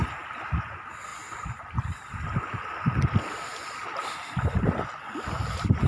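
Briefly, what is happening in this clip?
Wind buffeting the microphone in irregular gusts, over the wash of small waves in shallow sea water.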